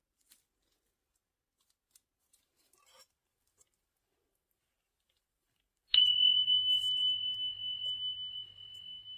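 A single bell-like ding about six seconds in: one high, pure ringing tone that starts sharply and slowly fades away. Before it there are only a few faint ticks.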